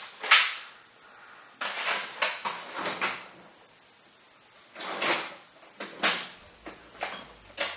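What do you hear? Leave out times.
Steel punches and hand tools clattering and knocking on a workbench in irregular bursts.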